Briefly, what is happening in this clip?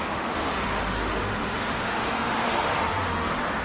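City road traffic noise.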